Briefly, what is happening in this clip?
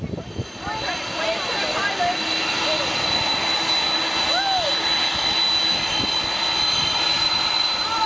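Jet engines of a KLM Boeing 747 running with a steady whine and a low hum, with voices of onlookers over it.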